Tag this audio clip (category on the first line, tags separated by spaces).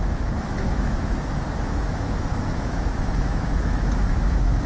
Soundscapes > Nature
alice-holt-forest field-recording raspberry-pi sound-installation